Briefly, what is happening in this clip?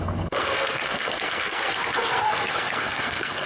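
Kayak paddle strokes with water splashing and dripping close to the microphone.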